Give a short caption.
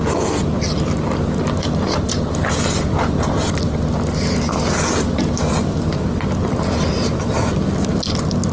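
Close-miked eating sounds: two people biting and chewing beef caldereta, rice and stir-fried bok choy, with scattered crunchy bites and wet mouth clicks over a steady low hum.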